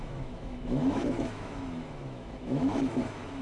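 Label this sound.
car exhaust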